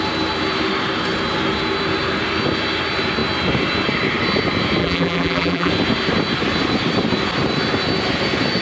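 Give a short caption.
Boeing 747's four jet engines running at taxi power, a steady loud whine over a broad roar.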